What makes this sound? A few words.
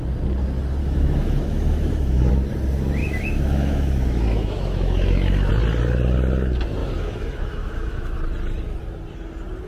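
boat engine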